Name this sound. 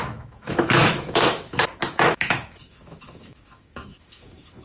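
objects on table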